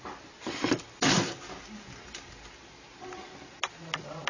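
A few sharp taps and knocks: one loud knock about a second in, and three quick clicks near the end.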